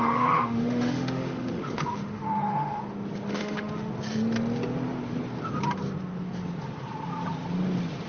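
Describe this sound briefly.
Car engine pulling hard through an autocross course, its pitch rising and falling with each burst of throttle and lift, heard from inside the car.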